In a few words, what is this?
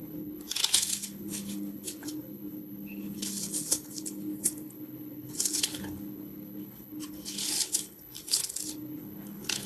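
knife cutting onion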